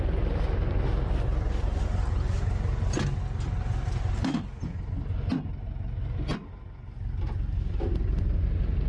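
John Deere 3350 tractor's diesel engine running steadily. Four sharp metal clinks come through the middle, while the rumble briefly drops lower.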